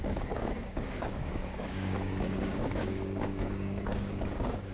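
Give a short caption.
Mountain bike clattering and rattling over a rough, rocky trail, with many irregular knocks and a steady low buzz that comes and goes.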